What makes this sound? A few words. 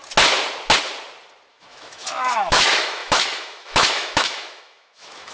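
pistol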